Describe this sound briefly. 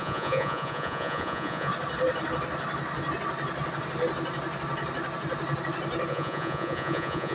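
A steady engine drone runs throughout.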